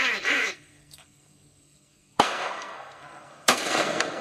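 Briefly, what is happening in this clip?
A duck call blown in a quick run of four or five quacking notes.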